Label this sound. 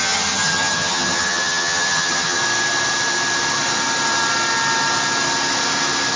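CNC router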